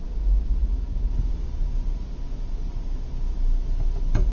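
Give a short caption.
Seal-carving knife cutting into a small stone seal held in a carving vise.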